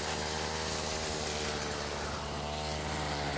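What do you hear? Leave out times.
Backpack brush cutter's two-stroke engine running at high speed while cutting weeds.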